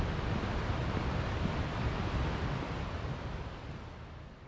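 Steady rushing of a mountain stream, fading out over the last couple of seconds.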